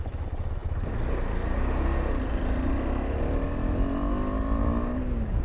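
KTM 390 Adventure's single-cylinder engine pulling away and accelerating, its pitch rising for a few seconds and then dropping about four and a half seconds in, over a steady low rumble.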